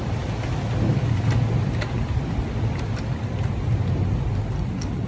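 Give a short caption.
Hand ratchet tightening a frame slider's mounting bolt: scattered light clicks at irregular intervals over a steady low rumble.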